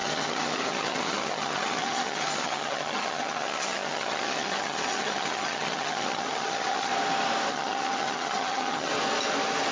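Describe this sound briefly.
Steady rushing noise of commercial kitchen equipment.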